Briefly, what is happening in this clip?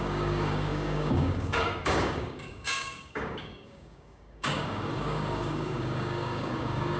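A handheld powered skinning tool's motor running with a steady hum.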